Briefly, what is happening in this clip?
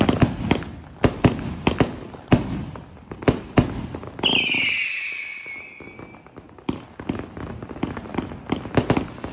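A 200-shot, 500-gram Samurai Shodown consumer firework cake firing rapidly.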